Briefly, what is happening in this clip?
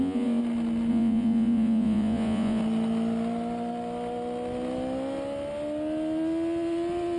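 Honda CBR1000RR's inline-four engine running hard at high revs on track, its pitch climbing and falling with the throttle through long corners.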